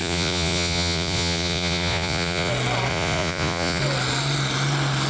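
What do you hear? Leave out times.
Two diesel pulling tractors, one after the other, each running hard at high revs under the load of a weight-transfer sled, with a steady engine note.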